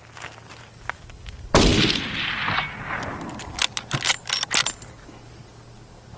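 A single .30-30 rifle shot from a Marlin 336CS lever-action, about one and a half seconds in, with an echo dying away over about a second. About two seconds later comes a quick run of metallic clicks, the lever being worked to eject the case and chamber the next round.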